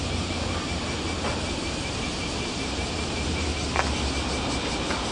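Steady outdoor background hum and hiss with a faint, even high-pitched insect buzz, broken by a few light clicks.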